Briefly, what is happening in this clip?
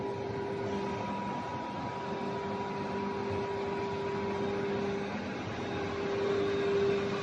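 Factory production-line machinery running, heard as a steady mechanical hum with an even whooshing noise underneath.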